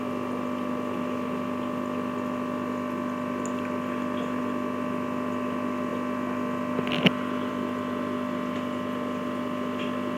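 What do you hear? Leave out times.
Steady electrical hum of running aquarium equipment.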